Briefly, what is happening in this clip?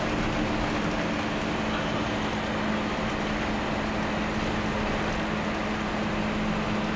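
Scania L113CRL bus's rear-mounted 11-litre six-cylinder diesel heard from inside the passenger cabin while under way.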